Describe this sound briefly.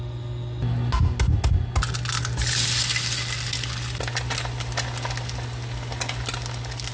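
Home kitchen cooking sounds.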